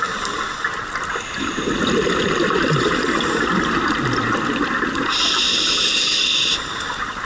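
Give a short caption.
Scuba diver breathing through a regulator underwater: slow inhalations through the demand valve.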